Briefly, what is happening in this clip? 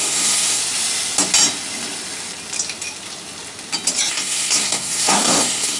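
Metal spatula stirring and scraping boiled-potato singara filling as it fries in oil in a metal kadai. A steady sizzle runs under repeated scrapes and clacks of the spatula against the pan.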